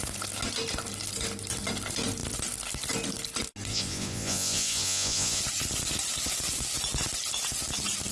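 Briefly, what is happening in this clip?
Chunks of fatty meat frying in hot oil in a stainless steel pot, a dense crackling sizzle.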